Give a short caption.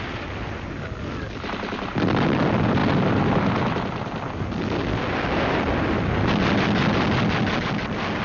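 Battle sounds: artillery explosions and gunfire in a dense, continuous din that swells and eases.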